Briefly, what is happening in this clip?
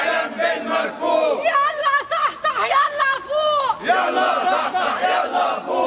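A woman shouting protest chants, with a crowd of voices chanting and shouting along.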